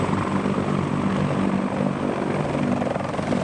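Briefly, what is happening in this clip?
CH-53 heavy-lift helicopter hovering.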